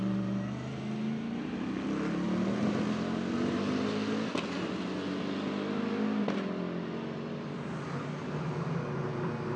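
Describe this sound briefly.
Bentley Continental GT3 race car's twin-turbo V8 pulling through the gears, its pitch climbing and dropping at each shift.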